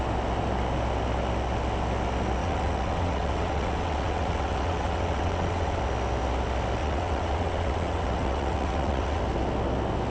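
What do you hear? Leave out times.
Powered paraglider (paramotor) engine running steadily in flight.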